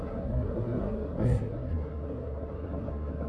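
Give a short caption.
Vancouver SkyTrain Expo Line train running along its elevated guideway, heard from inside the front car: a steady hum with wheel-on-rail rumble.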